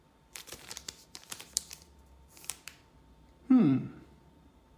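Foil booster pack wrappers crinkling and rustling in the hands, in short clusters of crackles, followed near the end by a brief hum from a person's voice that falls in pitch.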